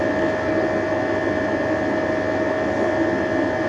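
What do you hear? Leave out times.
Steady electrical hum with two high, unchanging whining tones on top of a faint hiss.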